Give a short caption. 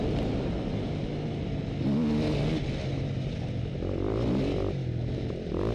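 Dirt bike engine heard close from the bike, revving up and down as it rides over rough, muddy ground.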